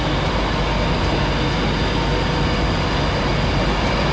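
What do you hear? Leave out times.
Diesel freight locomotive running through at speed with a train of box wagons.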